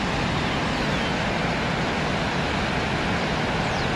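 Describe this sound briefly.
Steady rush of a waterfall, with a few faint bird chirps over it.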